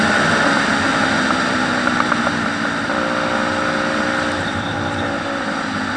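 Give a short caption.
Pit bike's single-cylinder four-stroke engine running hard at speed, its pitch climbing with the revs and falling or dropping sharply at gear changes, a couple of times.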